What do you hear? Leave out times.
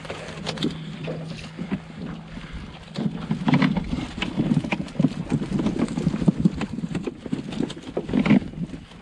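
Irregular knocking and clattering of a wire-frame catfish net and flopping catfish against an aluminum jon boat as the net is hauled aboard and shaken out, heaviest in two spells.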